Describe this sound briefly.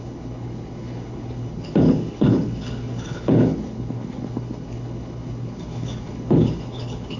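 Wooden rungs of a hanging rope ladder knocking and clacking as a marmoset climbs and swings on it: about seven sharp knocks at irregular intervals.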